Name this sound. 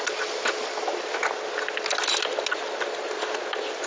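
computer keyboard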